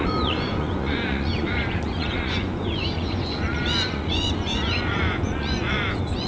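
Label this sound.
birds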